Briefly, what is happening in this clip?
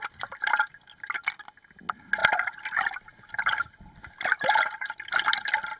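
Seawater sloshing and gurgling around an underwater camera housing at and just below the surface, with irregular clicks and knocks.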